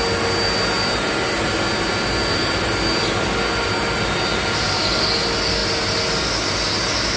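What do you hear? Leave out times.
Deerma cordless stick vacuum cleaner running steadily, its crevice nozzle sucking along a window-sill track, with a high whine over the rush of air.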